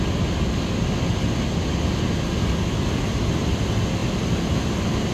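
Steady, loud rush of turbulent water in a pit, with water streaming off a clamshell grab bucket as it is hoisted clear, over a low industrial hum.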